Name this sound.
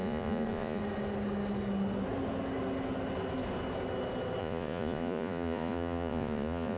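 bus engine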